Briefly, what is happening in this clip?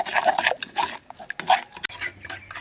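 Metal spoon stirring a wet chili, lime juice and fish sauce mixture in a wooden mortar, with quick scrapes and taps against the mortar's sides.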